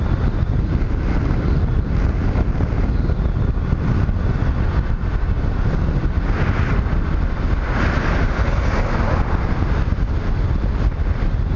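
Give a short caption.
Steady wind rush over the microphone of a motorcycle riding at road speed, with the ride's low rumble underneath. Several times, other vehicles pass close by and their noise swells.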